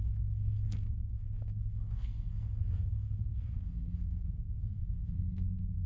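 A steady, deep, low rumble with a few light clicks and knocks over it.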